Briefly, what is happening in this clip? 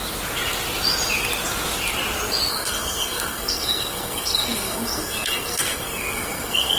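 Small birds chirping and twittering throughout, over steady outdoor background noise.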